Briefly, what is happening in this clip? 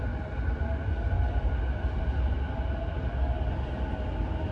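E233-5000 series door chime beeping in short repeated tones.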